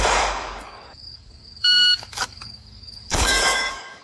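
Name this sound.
pistol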